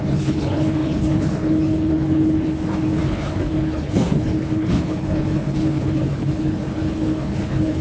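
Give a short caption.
Steady drone of a ferry's engines with a constant hum, heard from the open deck, with passengers' voices faintly in the background.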